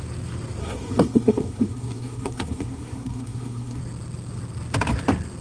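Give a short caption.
Steady low hum of an idling car heard inside the cabin, with a few sharp clicks and some handling rattle.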